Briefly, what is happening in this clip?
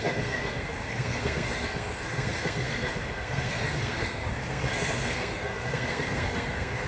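Stainless-steel passenger carriages rolling past at steady speed: a continuous rumble of wheels on rail with scattered clicks over the rail joints and a thin, steady high wheel squeal.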